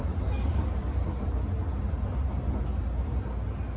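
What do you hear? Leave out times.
Steady low rumble of an MTR Island Line M-Train running through the tunnel, heard from inside the carriage.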